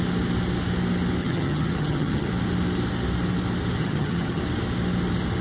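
A 2-ton central air conditioner's outdoor condenser running steadily, compressor and fan going with a constant low hum. It has just started on the limited power of two small inverter generators in eco mode through a soft starter.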